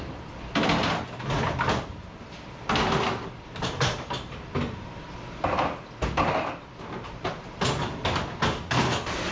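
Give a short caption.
Commercial pre-rinse spray nozzle hissing against stacked metal sheet pans.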